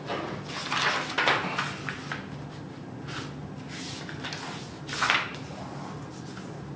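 A sheet of A4 paper being folded and creased by hand on a table: a series of crisp papery rustles and swishes, the sharpest about five seconds in.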